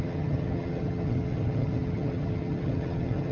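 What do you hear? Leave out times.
Piaggio Ape 50's small single-cylinder two-stroke engine droning steadily at an even cruising speed on level road.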